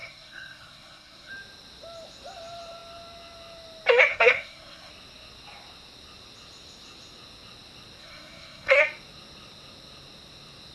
Frogs chirping, Ecological pool, Early morning, Chicken sounds
Zoom H2n MS+XY
Puli Township, Nantou County, Taiwan